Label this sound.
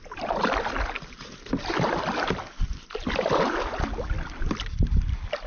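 kayak paddle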